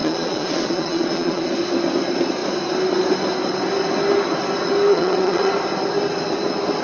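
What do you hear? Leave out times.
Dainichi kerosene fan heater running, its burner and fan giving a steady rushing noise with a low hum that wavers in pitch. The burner is now burning with a proper blue flame.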